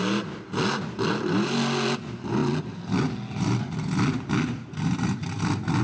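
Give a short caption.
Blown 540 cubic-inch big-block V8 running on alcohol with a 14-71 supercharger, revved hard again and again as the mud truck spins through the bog.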